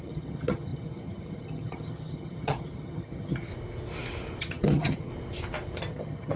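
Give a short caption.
Scattered small clicks and taps of pliers and thin metal diode legs against the metal contacts and plastic of a solar panel junction box.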